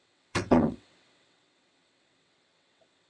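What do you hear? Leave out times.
A wooden room door being pushed shut: a few faint clicks.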